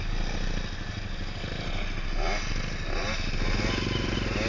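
Motorcycle engines running at low speed, among them a child's mini dirt bike, with fast steady firing pulses. From about halfway a repeated wavering, rising-and-falling engine tone joins in.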